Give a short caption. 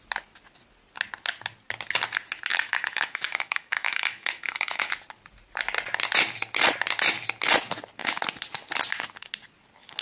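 Kinder Joy eggs being unwrapped by hand: irregular crinkling and tearing of the foil wrapping and of the foil seal peeled off the chocolate half, mixed with sharp clicks of the plastic egg halves being handled.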